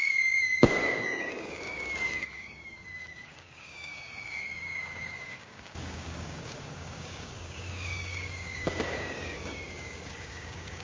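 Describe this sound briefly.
Fireworks going off in the street: a run of whistling fireworks, each giving a short falling whistle, several in quick succession, with a few sharp bangs among them.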